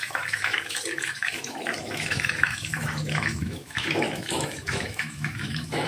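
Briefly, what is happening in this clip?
Batter-coated fish frying in hot oil in a wok, the oil sizzling with a steady crackle, while a wooden spatula scrapes and knocks against the pan as the fish, fried crisp, is turned and lifted out.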